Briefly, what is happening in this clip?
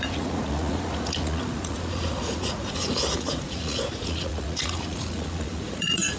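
Close-up chewing of stir-fried chicken chow mein noodles and vegetables: quiet, wet mouth sounds with scattered sharp clicks.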